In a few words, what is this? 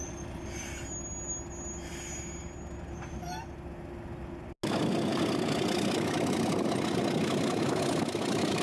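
diesel locomotive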